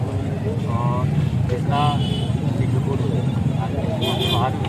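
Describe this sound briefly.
Scattered voices of people crowded around an interview, short bits of talk over a steady low rumble.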